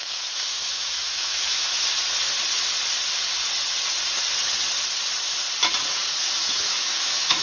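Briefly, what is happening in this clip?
Onion flower stalks and pork sizzling in a hot metal wok, a steady frying hiss.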